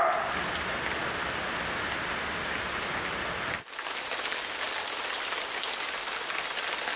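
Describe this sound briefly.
Heavy rain falling steadily on a waterlogged yard, an even hiss with occasional drop ticks.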